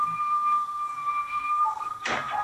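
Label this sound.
tone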